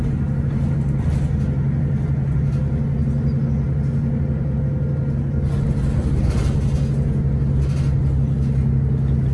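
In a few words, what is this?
bus engine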